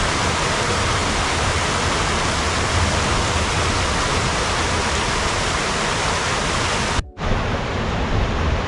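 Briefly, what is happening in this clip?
Steady rush of the Grand Cascade's fountain jets and falling water at Peterhof.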